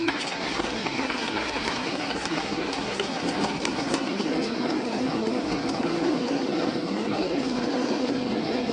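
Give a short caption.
Boeing 737-800 on its landing rollout, heard from inside the cabin over the wing: a loud, steady roar of the engines and the wheels rolling on the runway.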